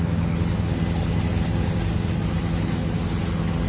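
Helicopter engine and rotor noise: a loud, steady drone with a stack of low tones.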